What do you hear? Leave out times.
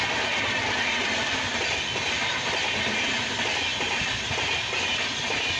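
A passenger train of LHB coaches passing close by at speed: a loud, steady rush of wheels on rail with a rhythmic clickety-clack of wheelsets crossing rail joints.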